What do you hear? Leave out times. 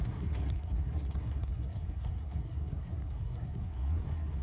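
Mitsubishi Colt L300 minibus engine heard from inside the cabin while under way.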